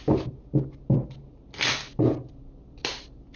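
A tarot deck being handled and shuffled: a string of short papery swishes and soft taps of the cards, about eight in all, the loudest tap about two seconds in.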